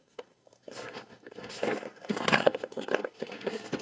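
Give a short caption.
Plastic packaging crinkling and rustling as carburetor kit parts are handled in a cardboard box, in two long bouts with a few separate short clicks and knocks between them.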